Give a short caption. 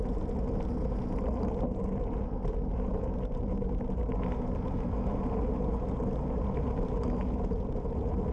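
Gravel bike descending a gravel road at speed. Its 40 mm tubeless tyres give a continuous rumble over the loose surface, and the bike rattles and knocks over the bumps.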